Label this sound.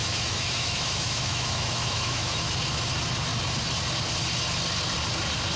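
freight train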